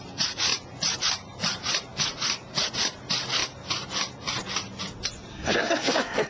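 Footsteps crunching over dry grass and ground, an even scuffing stride about three steps a second, with a thicker jumble of rustling about five and a half seconds in.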